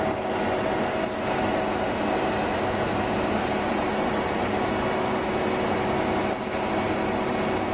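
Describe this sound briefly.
T2120 deep hole drilling machine running: a steady, loud mechanical drone with several held humming tones over a rushing noise, unchanging throughout.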